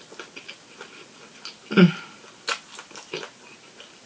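A person chewing food with the mouth closed, close to the microphone: faint, irregular soft clicks and smacks, with a brief low hum of the voice about two seconds in.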